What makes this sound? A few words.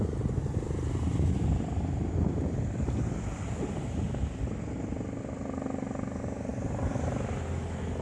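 helicopter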